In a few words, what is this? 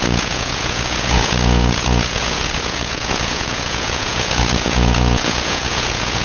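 drone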